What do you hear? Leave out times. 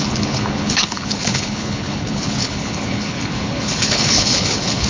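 Crows pecking at a nut on a person's knee and on brick steps: scattered short sharp taps and clicks, with a few brief crow calls.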